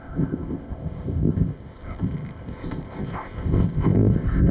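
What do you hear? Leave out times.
Kangal shepherd dogs tussling over a bone: low growling and scuffling.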